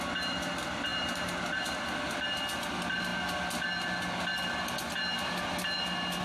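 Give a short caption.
Amtrak AEM-7 electric locomotive and Amfleet passenger coaches rolling past.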